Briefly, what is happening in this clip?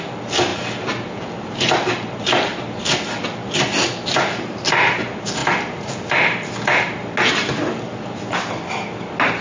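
Kitchen knife chopping green bell pepper on a plastic cutting board.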